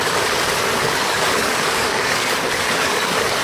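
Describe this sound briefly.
Forest stream running over small cascades: a steady rush of flowing water.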